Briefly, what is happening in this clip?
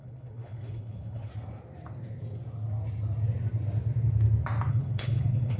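Steel mixer-grinder jar knocked and scraped as coarsely ground peanuts are emptied from it into a bowl.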